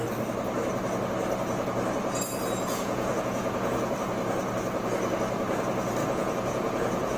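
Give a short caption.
Metal lathe running with a large cylindrical steel workpiece spinning in its chuck: a steady mechanical drone.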